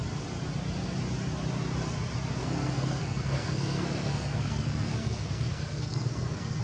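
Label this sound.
traffic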